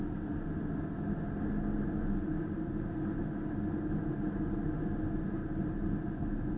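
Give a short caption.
Steady low rumble of a car driving, its engine and road noise heard from inside the cabin.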